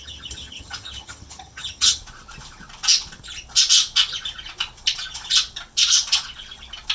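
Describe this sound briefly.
Pet budgerigars chattering and chirping.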